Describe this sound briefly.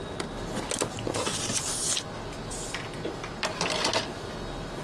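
Light clicks and scratches of a pen on paper.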